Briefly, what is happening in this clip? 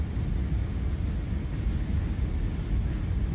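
Freight train cars rolling over a steel girder bridge: a loud, steady rumble of wheels on rail.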